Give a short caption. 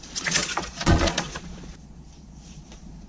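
Wooden poles being handled.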